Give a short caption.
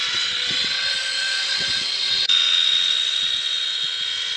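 Small electric motors and rotors of a toy RC helicopter whining steadily in flight, with a high whine that slowly glides in pitch.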